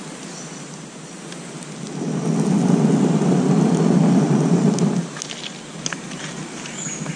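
A man blowing hard and steadily on smouldering campfire embers and a bundle of dry grass tinder for about three seconds to coax them back into flame, starting about two seconds in. A few light clicks follow near the end.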